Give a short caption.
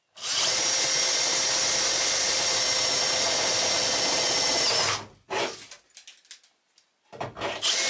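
Cordless drill boring through the van's thin sheet-metal wall, enlarging pilot holes for rivet nuts.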